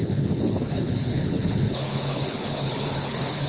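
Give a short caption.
Steady engine noise from vehicles and aircraft on an airfield apron.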